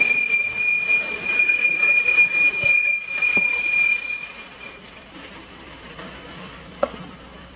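Altar bells rung three times at the elevation of the host during the consecration, a high bright ringing that swells with each ring and then dies away.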